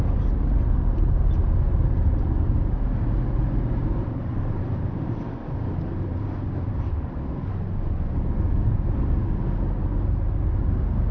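Steady road and engine rumble of a moving car, a low drone that eases a little about halfway through and then comes back up.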